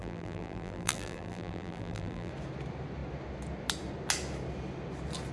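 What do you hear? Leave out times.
Sharp plastic clicks as an action camera and a 3D-printed neck mount's latch are snapped together.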